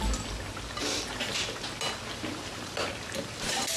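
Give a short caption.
A metal spoon clinking and scraping against a glass bowl as akara bean batter is stirred and scooped, in about nine irregular clinks, some ringing briefly. Underneath is a steady sizzle of bean fritters frying in hot oil.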